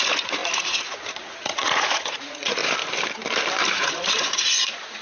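Ice cubes scraping and clattering as a metal spoon scoops them from an aluminium pot into a plastic cup, in irregular bursts.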